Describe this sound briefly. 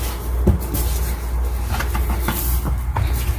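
Buttered puff pastry dough being folded and pressed flat by hand on a counter: faint soft handling sounds with a few light taps, over a steady low hum.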